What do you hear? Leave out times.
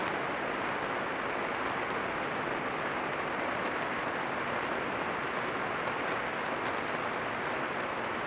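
Kolb ultralight's pusher engine running at a steady drone over the rush of wind.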